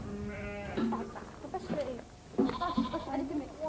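A mixed flock of sheep and goats bleating: one long, steady bleat at the start, then more calls a couple of seconds later.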